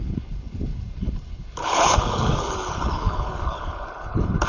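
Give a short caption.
Oregon CS1500 corded electric chainsaw.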